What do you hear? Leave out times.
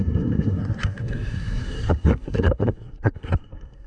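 Water rushing and gurgling against a submerged camera as it moves underwater.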